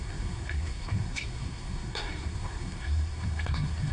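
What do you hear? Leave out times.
Tennis rally on an outdoor hard court.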